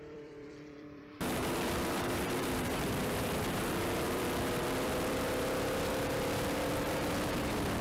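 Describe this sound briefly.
Formula 5000 race car's V8 engine at speed.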